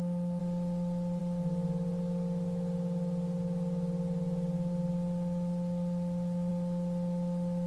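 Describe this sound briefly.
Pipe organ holding sustained chords over a steady low note, the upper notes changing slowly.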